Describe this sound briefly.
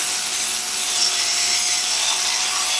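Electric angle grinder running steadily with an abrasive disc grinding steel: a constant motor whine that wavers slightly in pitch, over a hiss of metal being abraded.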